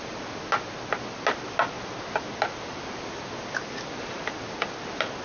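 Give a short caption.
Irregular light clicks and taps, about a dozen scattered at uneven intervals, from small hand work with a painting tool at the table.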